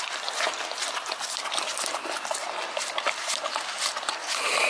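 Boxer puppy licking and eating dog ice cream: irregular wet lapping and smacking clicks.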